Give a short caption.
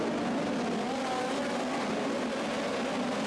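Several midget race car engines running hard around a dirt oval. Their overlapping notes form a steady, loud drone whose pitches waver up and down as the cars go through the turns.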